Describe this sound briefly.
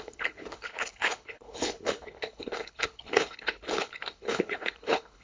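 A person chewing and crunching mouthfuls of rice and Korean side dishes close to the microphone, with many quick, irregular wet mouth clicks and crackles.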